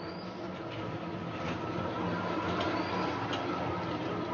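A steady machine-like rumble with a few held tones that grows gradually louder. Two short, high rising chirps sound above it, one just after the start and one about three seconds in.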